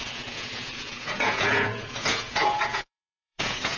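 Vegetables sizzling in oil in a kadhai, then, about a second in, a spoon clinking and scraping against the pan as they are stirred. The sound drops out completely for half a second near the end.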